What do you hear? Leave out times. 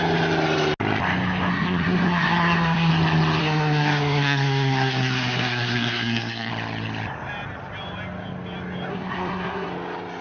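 Propeller aircraft engine droning steadily.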